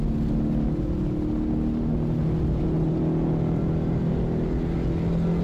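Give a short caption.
Car engine at hard throttle, heard from inside the cabin, pulling up through the gears.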